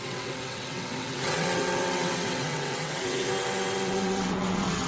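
Electric drill running, getting louder about one and a half seconds in, its pitch sagging and recovering as it bites under load.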